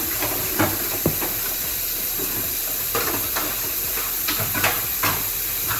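Hands kneading and squishing soft gingerbread dough in a plastic mixing bowl, then rubbing sticky dough off the palms, heard as scattered soft squelches and rubs. A steady hiss runs underneath.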